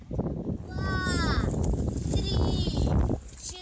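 A child's high-pitched voice, wavering and falling in pitch, heard twice over a loud, rumbling noise on the microphone.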